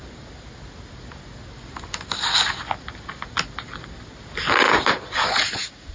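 A page of a hardcover picture book being handled and turned. Soft paper rustling begins about one and a half seconds in, and the loudest swish of the turning page comes about four and a half seconds in.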